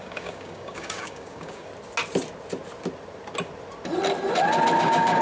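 A few light clicks, then, about three and a half seconds in, an electric home sewing machine starts up. Its motor whine rises and it runs steadily with rapid needle strokes, stitching through quilted fabric and batting.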